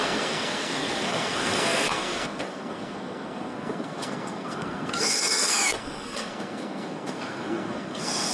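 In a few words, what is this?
power tool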